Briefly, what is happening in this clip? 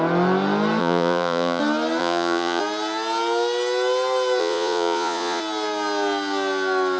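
Federal Model 5 civil defense siren, driven by a 5 hp single-phase motor, being growled.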